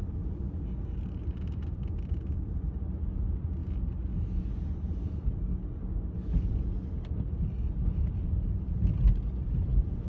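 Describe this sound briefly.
Car cabin noise while driving: a steady low road-and-engine rumble.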